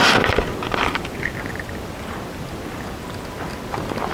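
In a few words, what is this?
footsteps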